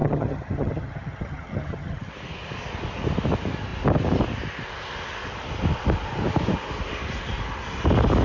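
Jet aircraft engines running, heard through heavy wind buffeting on the microphone. A higher engine hiss comes in about two seconds in, and a louder rush follows near the end.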